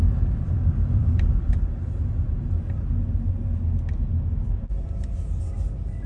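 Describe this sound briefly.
Low, steady road and engine rumble of a car driving at moderate speed, heard from inside the cabin, with a few faint scattered clicks.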